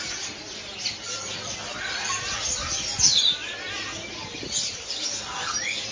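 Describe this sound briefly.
Chorus of many caged birds, parrots among them, chirping and squawking, with short calls scattered throughout.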